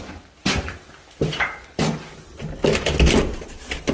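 Knocks and clatters of a front door being handled, the door and its protective cardboard cover bumping and rattling. There are several separate knocks, with the loudest, a heavy thud, a little after three seconds in.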